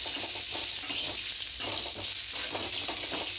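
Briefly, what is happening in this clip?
Crushed garlic, mustard seeds and cumin sizzling in hot oil in a metal kadai, the tempering (tadka) for a chutney.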